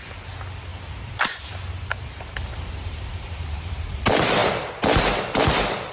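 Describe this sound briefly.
Rapid rifle fire.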